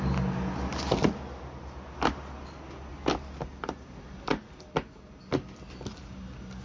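Silicone pop-it fidget toy being pressed, its bubbles popping one at a time: about ten short sharp pops at an uneven pace.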